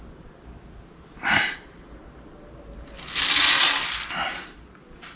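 A person breathing close to the microphone: a short breath about one and a half seconds in, then a longer exhale from about three and a half seconds in.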